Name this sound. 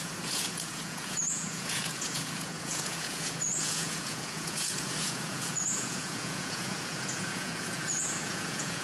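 chirp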